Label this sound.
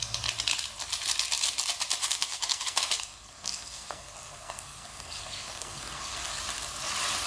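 frying food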